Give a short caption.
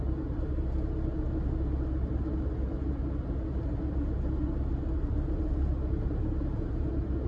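Steady engine and road rumble of a camper van being driven, heard from inside the cabin: a deep even rumble with a steady hum above it.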